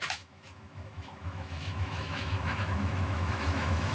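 A single short click just after the start, then a faint, steady low hum of room noise.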